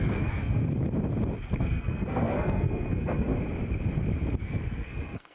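Wind buffeting the microphone, a loud low rumble, with a steady high-pitched tone underneath; it cuts off suddenly about five seconds in.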